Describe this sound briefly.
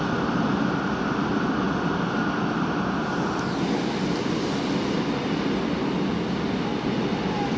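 Busan Metro Line 3 train running through a tunnel: a steady rumble of wheels on rail and running gear.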